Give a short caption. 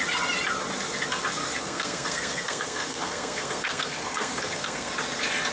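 Sliced onions sizzling in hot oil in a steel pot, a steady hiss with scattered crackles and pops as they fry toward brown. A wooden spatula stirs them now and then.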